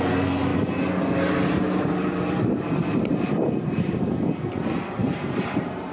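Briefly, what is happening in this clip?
Light propeller airplane flying overhead.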